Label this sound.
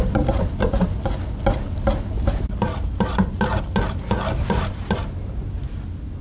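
whisk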